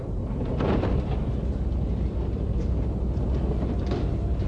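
Heavy machinery, a crane's engine, running with a steady low rumble, with scattered metallic creaks and clanks, the loudest about a second in.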